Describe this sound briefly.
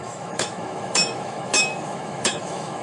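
Hand hammer striking hot steel rebar on a Doyle anvil.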